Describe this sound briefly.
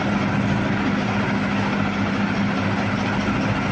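Panasonic F-560Z2 56-inch industrial ceiling fan running steadily, a constant motor hum under the rush of air from the spinning blades.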